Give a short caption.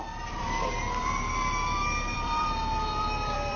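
Several fire truck sirens sound at once, their tones overlapping and slowly rising and falling.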